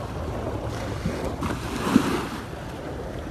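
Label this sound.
waves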